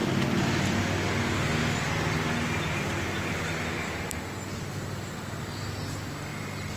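Bumblebee buzzing at lavender flowers, a low steady hum that fades away about four seconds in, over a constant wash of traffic noise. A single sharp click sounds near the same point.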